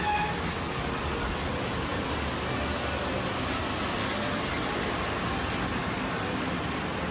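Steady rushing whir of electric fans and an air cooler running in a room, with no clear changes.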